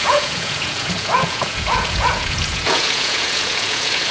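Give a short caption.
Chicken pieces deep-frying in a wok of hot oil: a steady sizzle.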